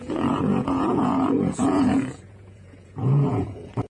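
A lioness snarling and roaring at a male lion in a short squabble: one long loud bout of about two and a half seconds, then a shorter one a little after three seconds in, cut off abruptly near the end.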